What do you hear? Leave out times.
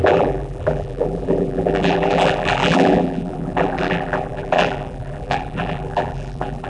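Pool balls being shot: sharp clicks of cue on cue ball and ball on ball.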